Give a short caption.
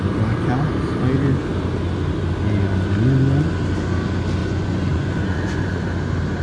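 Steady hum of the electric blower fans that keep inflatable Halloween yard decorations inflated, with a thin constant whine over a low drone.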